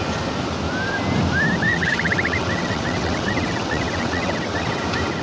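A bird chirping over a faint outdoor hiss: a couple of rising notes about a second in, then short rapid trills repeated about twice a second, loudest around two seconds in.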